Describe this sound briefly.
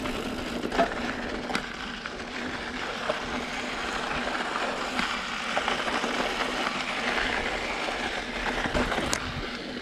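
A mountain bike riding fast down a rocky dirt trail: the tyres roll and crunch over loose rock while the bike rattles.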